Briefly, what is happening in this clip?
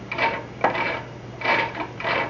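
Wrench turning a faucet mounting nut off its tailpiece.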